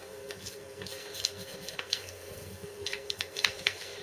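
Light scraping and scattered clicks of a hand tool worked against a motorcycle's front brake caliper and piston as it is cleaned, quickening about three seconds in, over a steady faint hum.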